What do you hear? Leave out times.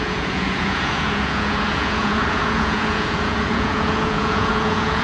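Airbus A330-900neo's Rolls-Royce Trent 7000 turbofans at taxi power, a steady jet rush with a low held hum, growing gradually louder as the airliner taxis.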